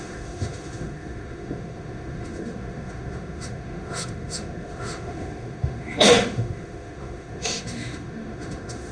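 Chisel-tip marker strokes rubbing and ticking faintly on sketchbook paper. About six seconds in comes one sudden, short, loud burst, much louder than the strokes.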